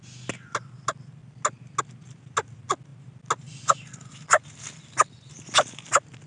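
A downy nestling bird that has fallen from its nest calls from the ground in short, sharp clicking cheeps, about two a second, each a quick downward sweep. A steady low hum runs under them and cuts out near the end.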